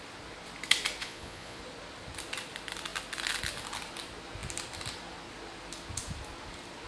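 A small plastic handheld wireless keyboard being handled: scattered clicks and plastic rattles as it is turned over in the hands, with a denser run of clicks and rustling a few seconds in.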